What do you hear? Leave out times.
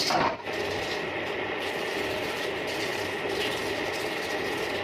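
A metal motorbike wheel hub being scrubbed by hand in a basin of water.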